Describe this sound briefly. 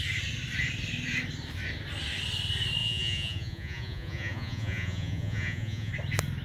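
Small birds chirping in the background.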